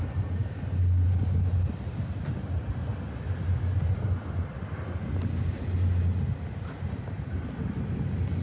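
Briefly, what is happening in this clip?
A BNSF double-stack container train's cars rolling past close by, with a steady low rumble of steel wheels on rail.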